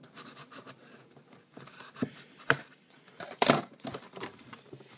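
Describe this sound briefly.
Scissors scraping and cutting through the plastic shrink wrap on a sealed cardboard box of trading cards, in a string of sharp clicks and scratches.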